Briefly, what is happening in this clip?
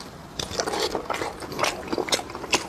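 Close-miked eating of sheep blood sausage in chili and herb dressing: biting and chewing as a dense, irregular run of short sharp clicks and mouth sounds, picked up by a clip-on microphone.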